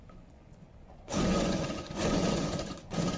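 Sewing machine stitching a zip into a garment seam, run in three short bursts of about a second each starting about one and a half seconds in, sewing a presser-foot's width from the edge.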